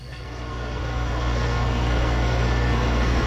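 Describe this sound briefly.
LS MT125 compact tractor's diesel engine running at a steady speed while its rear box blade scrapes and drags gravel along the drive.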